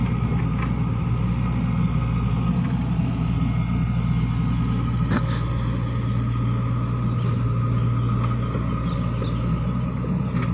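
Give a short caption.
Sany SY55C mini excavator's diesel engine running steadily as the machine works, with a few short knocks from the bucket and tracks.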